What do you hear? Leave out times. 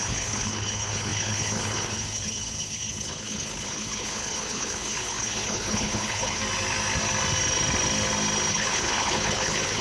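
Align T-Rex 700E electric RC helicopter in flight: its spinning rotor blades whir steadily under a high electric-motor whine.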